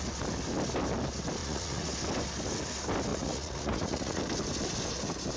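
Heavy wind noise rushing over the microphone with a steady low vehicle drone underneath, from a sled being towed at about 40 km/h along a snowy street.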